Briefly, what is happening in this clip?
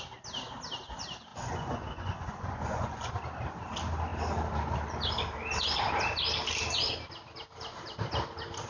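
Songbirds calling: runs of quick, high, downward-slurred chirps, repeated in two bouts.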